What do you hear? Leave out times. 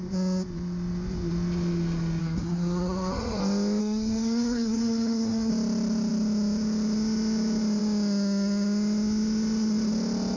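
Honda CBR1000RR-R Fireblade's inline-four engine under hard acceleration on track. It rises in pitch through the gears with brief steps at the upshifts.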